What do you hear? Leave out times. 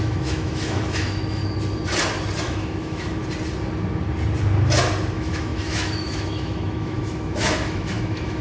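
Handling noise from fingers working braided fishing line through a hook: scattered soft clicks and rubs.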